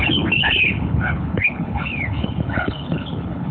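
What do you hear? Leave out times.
A flock of small songbirds chirping, many short arching calls overlapping one another, with a few sharp clicks among them.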